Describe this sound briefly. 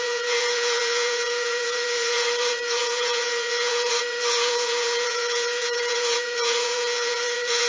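Sherline mini lathe running with a steady motor whine.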